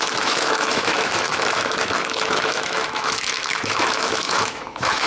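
IKEA zip-lock plastic bag crinkling and crackling as hands knead chicken thighs in a thick marinade through it. It eases off near the end.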